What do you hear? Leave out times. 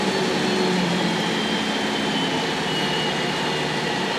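Inside the passenger cabin of a MAN natural-gas (CNG) articulated city bus standing with its engine running: a steady, even hum.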